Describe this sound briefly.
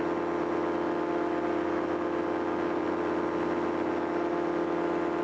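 Engine and propeller of a small powered aircraft in flight, running at a steady cruise setting: an even, unbroken drone with a strong low hum that holds its pitch throughout.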